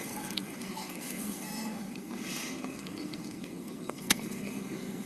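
Steady, faint outdoor background noise, with a single sharp click a little over four seconds in.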